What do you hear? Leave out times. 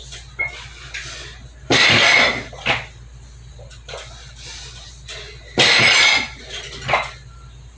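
Loaded barbell with weight plates set down on a wooden floor between straight-leg deadlift reps.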